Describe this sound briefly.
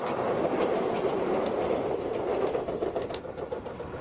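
Ichibata Electric Railway 1000 series electric train (ex-Tokyu 1000 series) approaching and running past on the line, its wheels clattering on the rails.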